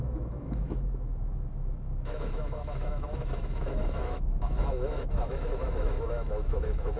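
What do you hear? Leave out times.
Car interior noise while driving: a steady low rumble of road and engine, heard inside the cabin, with voices talking over it.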